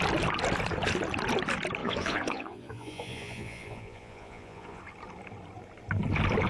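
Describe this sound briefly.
Scuba regulator exhaust.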